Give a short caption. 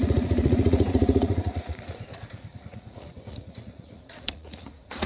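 Single-cylinder engine of a Cafe 150 motorcycle idling with an even putter.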